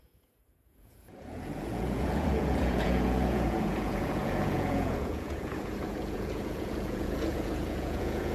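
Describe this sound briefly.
Cordless impact wrench hammering in short bursts on the mounting bolts of a motor grader's steering cylinder.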